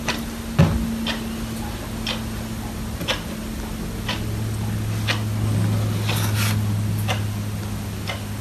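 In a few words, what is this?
room tone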